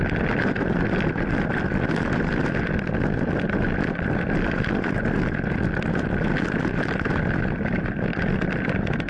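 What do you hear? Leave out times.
Mountain bike rolling fast down a gravel road: steady wind noise on the microphone and tyre rumble.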